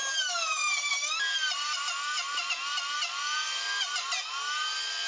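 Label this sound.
router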